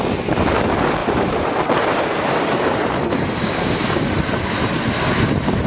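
Airbus A320-232's IAE V2500 turbofans passing low overhead on landing approach: a steady wash of jet noise whose hiss brightens about midway as the aircraft goes over. Wind buffets the microphone throughout.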